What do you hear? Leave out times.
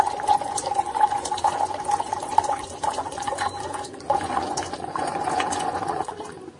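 An instant hot water dispenser pouring a thin stream of water into a cup.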